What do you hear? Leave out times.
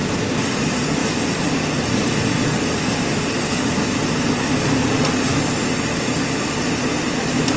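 Sharp Half-Pint microwave oven running with pine cones inside: a steady electrical hum with its fan.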